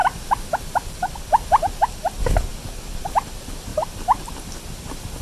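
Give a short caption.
Guinea pig making soft little noises.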